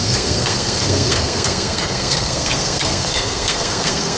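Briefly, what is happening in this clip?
Prussian T 18 (class 78) steam tank locomotive moving slowly with its train: a steady hiss of steam.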